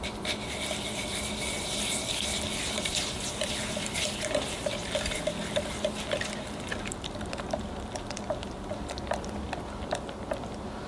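A silicone-coated whisk stirring an egg, sugar and honey mixture in a glass bowl set over a pot of hot water, warming the eggs for a sponge batter. Wet swishing with light taps of the whisk against the bowl, busiest in the first half and thinning to scattered taps near the end.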